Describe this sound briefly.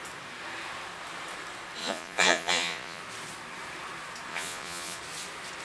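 A person coughing.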